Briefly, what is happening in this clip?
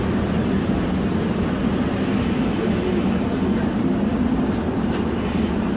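Korail Line 1 electric train pulling into the platform, getting louder as it brakes.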